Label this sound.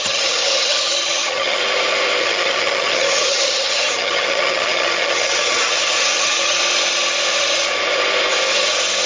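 hammer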